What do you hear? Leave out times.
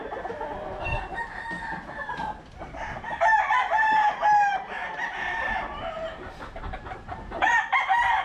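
Several gamefowl roosters crowing one after another, some crows overlapping.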